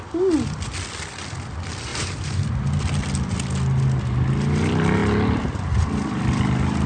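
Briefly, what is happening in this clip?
A passing car's engine hums low and climbs slowly in pitch as it accelerates, dips briefly.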